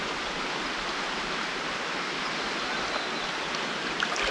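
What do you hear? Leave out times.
Steady wash of river water flowing, an even rushing noise.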